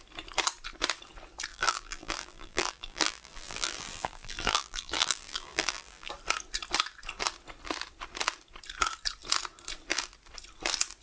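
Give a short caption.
Close-miked crunching and chewing of frozen passion fruit pulp with its seeds, mixed with buckwheat and black seeds: many crisp crunches in quick succession.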